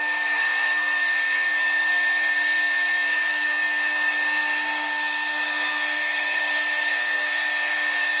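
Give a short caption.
CNC router spindle running at a steady high-pitched whine while its bit carves a relief into an acrylic sheet, over an even hiss of cutting.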